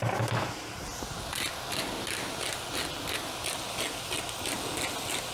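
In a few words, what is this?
spice grinder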